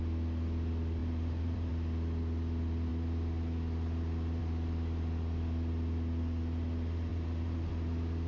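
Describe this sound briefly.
Cessna 172's piston engine and propeller running steadily at takeoff power through the takeoff roll and initial climb, heard from inside the cabin as a loud, even drone with a deep hum.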